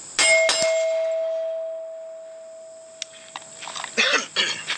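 Two gunshots about a third of a second apart, hitting a steel plate target that rings with a clear tone fading over about three seconds. A few footsteps on gravel near the end.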